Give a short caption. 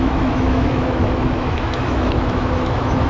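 Steady wind noise on the microphone and tyre rolling noise from a mountain bike ridden along a smooth highway, with a steady low hum underneath.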